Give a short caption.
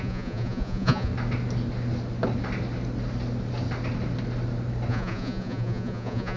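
Irregular light clicks and taps of a hand tool working the bolts on the plastic inner fender panel of a Corvette's wheel well, over a steady low hum.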